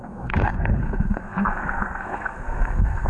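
River water heard from under the surface: muffled bubbling and gurgling with dull thumps, the loudest about three-quarters of half a second in.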